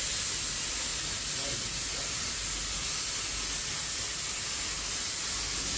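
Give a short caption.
A loud, steady hiss, strongest in the high range, even and unchanging throughout.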